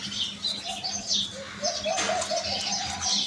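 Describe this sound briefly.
Cardboard box flaps being pulled open and handled, with a few sharp taps and crackles.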